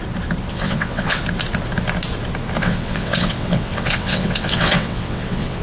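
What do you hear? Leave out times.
Fingers and fingernails working Play-Doh into a hard plastic toy mold, making an irregular run of small clicks and taps like typing.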